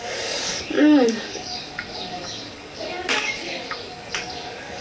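Eating sounds from a ramen mukbang: a fork and spoon clicking against the plate twice near the middle and toward the end, with a short hum from a voice about a second in.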